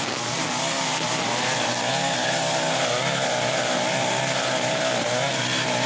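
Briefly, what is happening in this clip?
Echo SRM-225 two-stroke string trimmer (weed eater) running at high throttle while cutting grass.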